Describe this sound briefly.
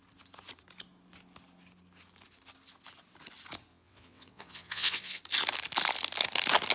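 Foil wrapper of a Yu-Gi-Oh! Rising Rampage booster pack being torn open and crinkled.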